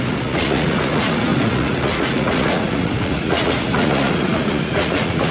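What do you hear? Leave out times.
A freight train of hopper wagons rolling past at close range: a steady rumble with wheels clattering over rail joints.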